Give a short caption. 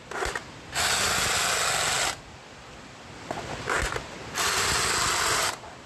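Plastic toy guns clicking and clacking as they are handled and their triggers worked.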